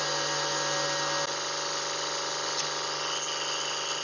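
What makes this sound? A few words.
pressure washer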